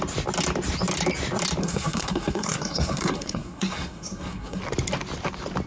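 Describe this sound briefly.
Ratchet wrench clicking in repeated strokes as a car's seat belt lower anchor bolt is loosened and backed out.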